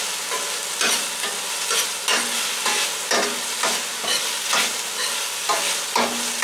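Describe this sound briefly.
Chopped cabbage and vegetables frying in oil in a stainless steel skillet, sizzling steadily while being stirred.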